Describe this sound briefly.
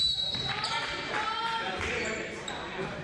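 Basketball being dribbled and bounced on a gym floor while players and spectators call out over one another, echoing in a large hall.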